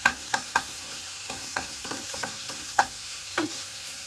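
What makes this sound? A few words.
frying pan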